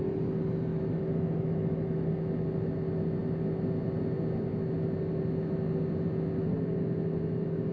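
Case self-propelled windrower running steadily, heard from inside its cab as an even engine drone with a steady low hum.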